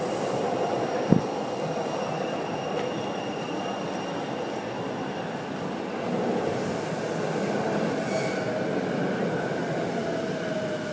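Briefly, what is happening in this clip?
A train running, its wheels squealing in several long, steady high tones over a constant rolling noise.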